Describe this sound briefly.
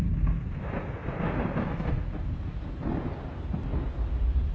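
Storm sound.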